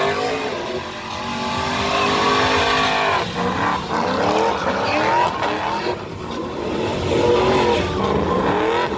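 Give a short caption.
A vehicle doing a burnout: the engine revs hard.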